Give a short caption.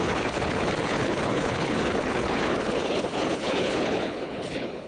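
Wind rushing over a helmet camera's microphone, with a snowboard scraping over packed snow on a fast downhill run.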